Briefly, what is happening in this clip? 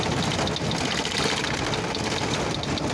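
Steady rushing noise of a vehicle in motion, with wind on the microphone and a faint wavering motor tone under it.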